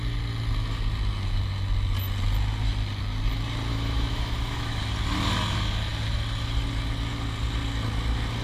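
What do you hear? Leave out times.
ATV engine running steadily under the rider, its pitch shifting a little with the throttle.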